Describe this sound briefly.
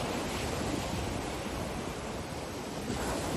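Ocean surf breaking and washing up a sandy beach, with wind.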